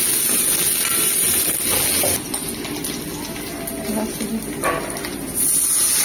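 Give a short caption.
Onion and green chilli sizzling in hot oil in an iron wok, a metal ladle stirring and scraping with scattered clicks against the pan.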